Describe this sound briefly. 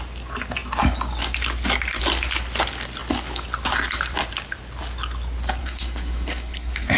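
Close-miked chewing and crunching of a napa cabbage leaf wrapped around raw butterfish sashimi: wet, crisp crackles throughout.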